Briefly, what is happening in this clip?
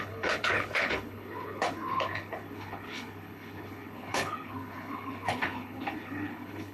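Irregular clicks and knocks of a hand mixer being handled as its dough hooks are snapped into place.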